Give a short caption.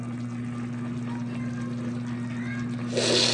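Adobo sauce simmering in a wok over a steady low hum.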